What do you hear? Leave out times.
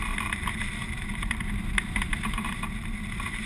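Steady rush of airflow buffeting the microphone of a camera mounted on a hang glider in flight.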